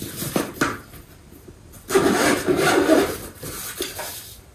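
Handling noise from a portable UV sanitizer bag being opened and turned over in the hands: light clicks, then rubbing of its plastic shell and fabric, loudest for about a second starting two seconds in.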